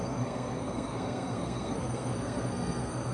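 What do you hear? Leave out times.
CNC router spindle running at speed with a steady high whine, over a steady rushing noise. The machine is running its job in the air without cutting any material.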